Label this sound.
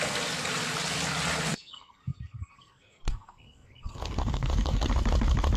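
concrete mixer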